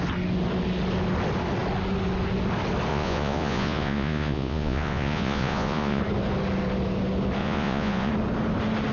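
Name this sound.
snowmobile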